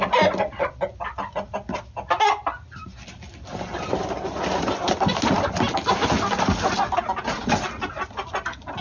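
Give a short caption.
Chickens clucking, with scattered short calls throughout.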